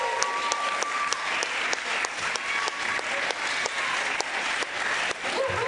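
Audience applauding, with one nearby pair of hands clapping a steady beat of about three claps a second. A voice is heard over the clapping near the end.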